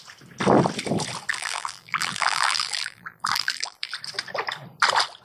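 A hooked fish splashing at the water's surface beside the boat as it is reeled in and landed, in a run of irregular splashes that are loudest about halfway through.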